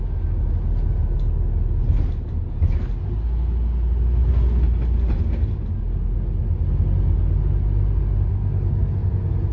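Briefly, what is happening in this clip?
Scania N230UD double-decker bus heard on board while under way: a steady low rumble from the engine and drivetrain.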